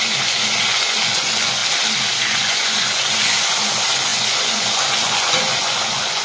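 Rohu fish pieces frying in hot oil in a karai, a steady sizzle, with a faint low pulsing hum underneath.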